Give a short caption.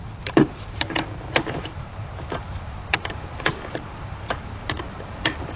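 Rifle cartridges being pressed by hand into an AR-15 magazine: a series of sharp, separate clicks as each round snaps past the feed lips, with light handling noise between them.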